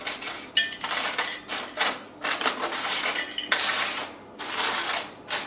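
Crisp oven-baked almond-and-mozzarella tortilla chips slide off baking paper onto a ceramic plate. They make a string of light clicks and clatters, the paper rustles, and there is a longer rattling slide about three and a half seconds in.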